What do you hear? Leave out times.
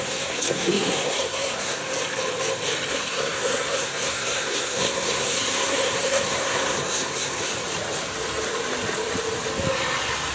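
Garden hose spray nozzle jetting water into and over a metal engine oil pan, rinsing metal shavings out of it: a steady hissing spray with several louder bursts of splashing.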